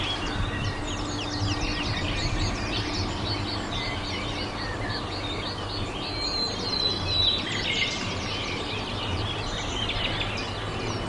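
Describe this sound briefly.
Small birds chirping and twittering over a steady low outdoor hum.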